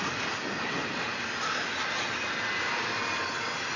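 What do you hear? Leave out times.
CN intermodal freight train's cars rolling past: a steady rumble and hiss of steel wheels on the rails, with occasional clicks as wheels cross rail joints.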